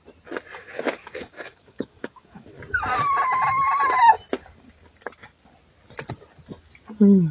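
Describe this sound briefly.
Crunching and chewing of hard chunks of cornstarch eaten by the mouthful, a rapid run of crisp crunches. A small dog whines now and then.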